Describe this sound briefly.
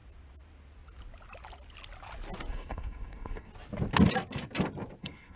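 Knocks and thumps on an aluminium jon boat as a catfish is brought aboard: a low rumble.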